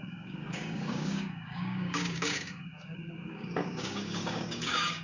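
A steel spatula scraping and clanking against a large wok as chow mein noodles are stir-fried, with several sharp metal strikes, over a steady low hum.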